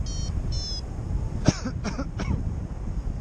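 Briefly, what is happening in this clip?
Airflow rushing over the microphone in paraglider flight.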